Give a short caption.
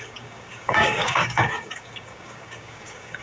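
Wooden spatula scraping and scooping braised monkfish in thick, starch-thickened sauce out of a pot and onto a plate.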